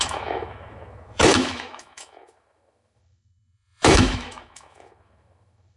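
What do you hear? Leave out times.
Ten rifle shots from a 5.56 rifle.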